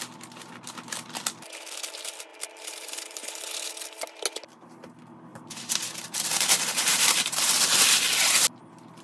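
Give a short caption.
Hands rubbing and smoothing frosted privacy film against wet window glass and peeling it back, with many short scrapes and clicks of the plastic sheet.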